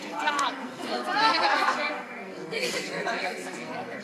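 Chatter of several people talking at once, their voices overlapping, loudest about one and a half seconds in.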